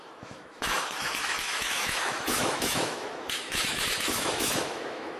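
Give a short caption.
Heavy automatic rifle fire.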